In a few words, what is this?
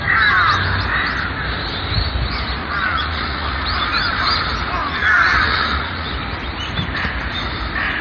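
crow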